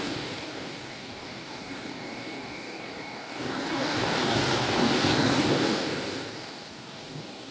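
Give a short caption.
Ocean waves breaking on a sandy beach.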